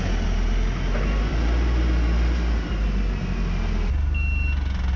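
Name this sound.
truck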